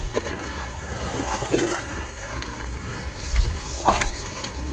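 Low, steady wash of water against a concrete-block breakwater, with a few light clicks and knocks; the loudest knock comes about four seconds in.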